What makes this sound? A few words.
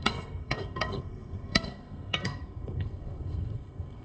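metal utensils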